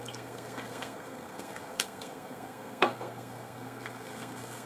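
Steady low hum of an infrared BGA rework station heating a PS3 board, with faint scattered ticks and two sharper clicks, the louder about three seconds in.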